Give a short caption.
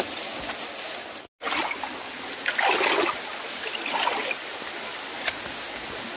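Irregular knocks, scrapes and rustles of hand tools digging a wild Ficus loa out of rocky ground, over the faint steady wash of a stream.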